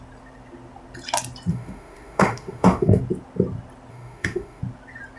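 Freshly activated white glue slime squishing as it is pulled apart and pressed by hand, with a string of short wet pops and clicks, the loudest about two to three seconds in.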